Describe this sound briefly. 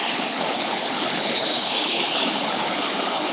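Rushing water of a rocky river pouring over boulders and small cascades: a steady, fairly loud rush, with short high chirps now and then over it.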